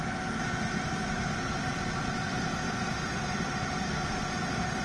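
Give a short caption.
Steady mechanical running noise: a low rumble with a few steady tones that holds level throughout.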